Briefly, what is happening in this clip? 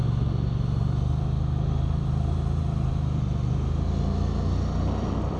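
Mud Buddy Sport V 44 hp mud motor running steadily under way, pushing the boat through shallow water.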